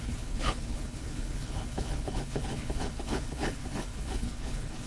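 Graphite pencil scratching on drawing paper in a quick series of short strokes as lines are sketched, over a steady low hum.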